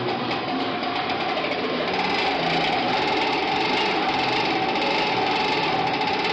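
Several intonarumori, Futurist noise-intoner boxes with horns, cranked together in a continuous buzzing, grinding drone that gets louder about two seconds in.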